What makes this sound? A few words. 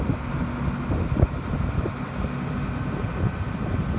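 tractor engine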